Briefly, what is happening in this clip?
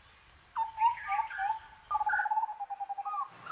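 Indian scimitar babbler calling.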